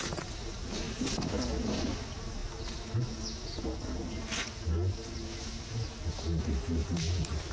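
Insects buzzing, with scattered small clicks and a few short low thumps.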